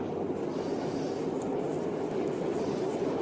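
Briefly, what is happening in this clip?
Subway train running, heard from inside the car: a steady, even noise of the train in motion that doesn't let up.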